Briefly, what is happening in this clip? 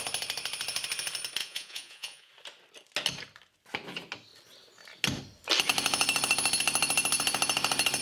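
Corded electric jackhammer breaking up an old concrete floor slab in runs of steady rapid hammering.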